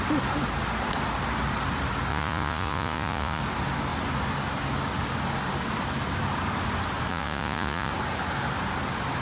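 Insects droning in an even, high-pitched chorus, faint and unbroken, over a low steady background hum. A short low sound comes just after the start.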